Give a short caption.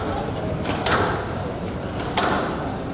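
Squash ball struck back and forth in a rally.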